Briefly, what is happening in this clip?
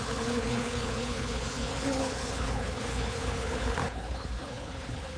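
Honeybees buzzing around an open feeder of sugar water: a faint, steady hum of many wings.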